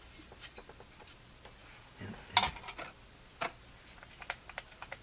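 Irregular small clicks and taps of hands handling a tube radio's controls and antenna connection, with one louder clack about two and a half seconds in, over a low steady hum.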